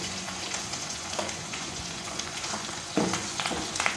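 Fish roe and onions sizzling in hot oil in a nonstick kadai, with a steady frying hiss. A metal spatula stirring it scrapes and knocks against the pan a few times, mostly in the second half.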